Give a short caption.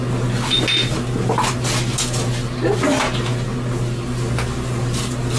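Scattered knocks, clinks and rustles of boxed candle products being handled and set down during unpacking, over a steady low hum.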